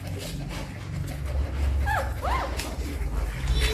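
Newborn puppies crying while they nurse: two short high squeaks, each rising and then falling in pitch, about two seconds in, over a low steady rumble.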